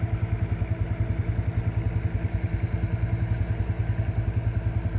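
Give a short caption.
John Deere tractor engine running steadily.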